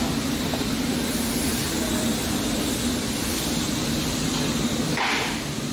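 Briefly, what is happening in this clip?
Heavy CNC lathe running with a steady machine hum.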